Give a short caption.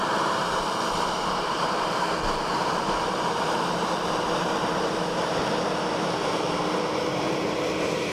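Large tractor's diesel engine running steadily under load as it pulls a tine harrow through the soil, with a steady drone whose tones drift slowly.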